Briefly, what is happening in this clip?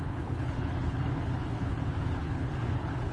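Steady low-pitched hum and rumble with no distinct events: background room tone.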